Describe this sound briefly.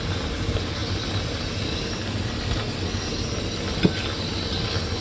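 A fork lifting pickled jalapeño slices out of a glass jar into a slow cooker.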